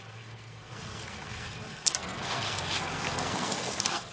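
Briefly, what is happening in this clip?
GAZ-24-24 Volga's V8 engine revving as the car drives in circles on asphalt.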